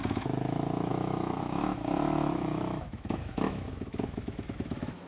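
Yamaha dirt bike engine running with its revs rising and falling as the bike is ridden up an aluminium ramp into a pickup bed, with a couple of clanks about three seconds in. Near the end the engine stops and there are a few sharp clicks, as of a ratchet tie-down strap being tightened.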